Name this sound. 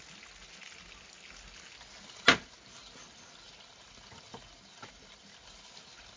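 knocks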